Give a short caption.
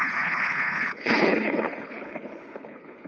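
Roffie N600 white noise machine's speaker playing a steady hiss.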